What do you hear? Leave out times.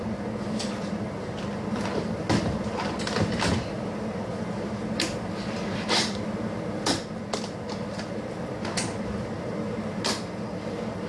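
Fingerboard tricks on a hard floor.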